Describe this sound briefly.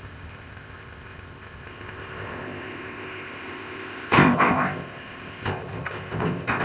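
Komatsu WB140 backhoe loader's diesel engine running and revving up as the front loader bucket is raised over a gravel pile.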